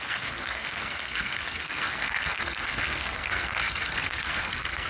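Rain pattering on leaves, with many small irregular taps, mixed with footsteps rustling through wet fallen leaves on a forest path.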